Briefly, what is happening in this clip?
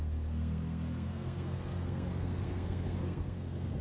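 Jet ski engine running at speed.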